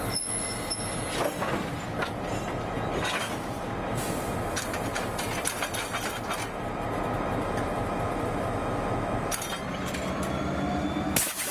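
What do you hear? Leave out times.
CSX EMD diesel locomotives and gondolas rolling slowly past on jointed track. The engines run under a rumble of steel wheels, with scattered clicks over the rail joints.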